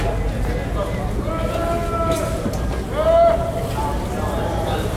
Via Cardinale Dusmet, Catania CT, Italy - Fish Market
Fish Market under the railway, cleaning of the place.